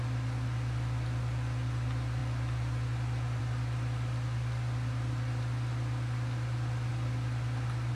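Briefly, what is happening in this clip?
Steady low hum under an even hiss, unchanging throughout: background room noise.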